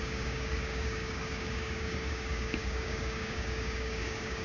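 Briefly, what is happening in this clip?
Steady background hum: a low rumble, a constant mid-pitched hum and a faint hiss, like a fan or other appliance running in the room.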